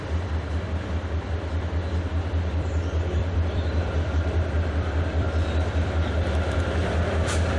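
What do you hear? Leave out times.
Aurizon (QR National) CLP-class diesel locomotive CLP11 running light engine, its deep, steady engine drone growing louder as it approaches and passes.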